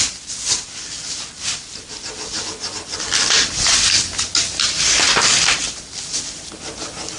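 Marker tip rubbing and scratching across paper in short strokes as a drawing is coloured in, faint, with a busier run of louder strokes from about three to five and a half seconds in.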